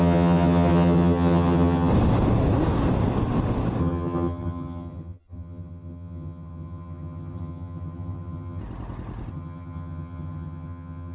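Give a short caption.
A 2001 Yamaha R1's inline-four engine heard from the rider's seat.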